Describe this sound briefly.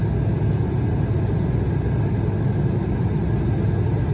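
Cabin noise of an Embraer E175 airliner during the climb after takeoff: its GE CF34 turbofan engines and the rushing airflow, heard from a window seat by the wing as a loud, steady low drone.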